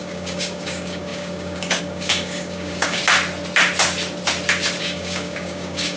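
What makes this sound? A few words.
snapping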